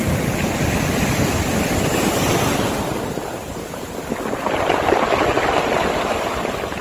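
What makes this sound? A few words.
ocean waves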